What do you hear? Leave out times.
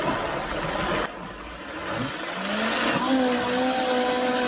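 High-powered countertop blender pureeing a thick chickpea dip.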